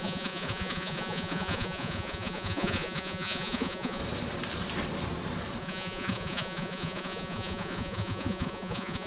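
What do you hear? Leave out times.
Pork grease sizzling in a cast-iron skillet on a hearth.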